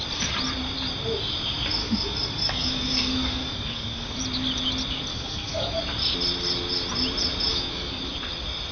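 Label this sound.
insects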